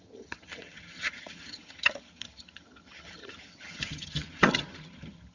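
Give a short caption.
Hands working on a disassembled car alternator: clicks, knocks and scraping of metal parts and tools.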